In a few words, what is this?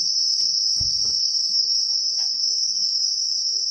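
insect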